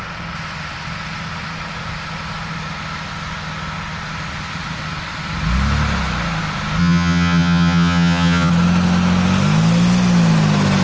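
Nissan Frontier pickup's engine running quietly and steadily at first, then revving up and down in several rising and falling swells from about halfway, growing louder toward the end.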